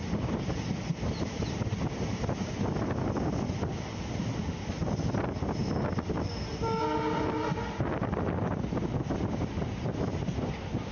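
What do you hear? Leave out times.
Passenger train running, heard from an open coach window: steady wheel-and-rail rumble and rattle with wind rush.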